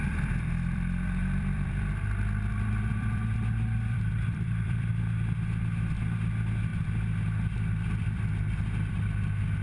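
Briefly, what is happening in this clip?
Onboard sound of a motorcycle at speed on a racetrack: its engine running steadily under load.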